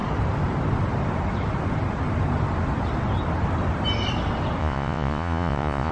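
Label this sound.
chickadee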